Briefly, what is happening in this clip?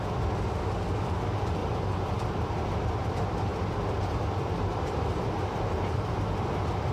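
Train running steadily through a tunnel: a continuous low rumble from the wheels and rails, with a few faint clicks.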